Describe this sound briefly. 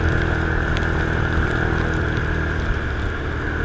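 Can-Am ATV engine running steadily while riding, with a steady hiss.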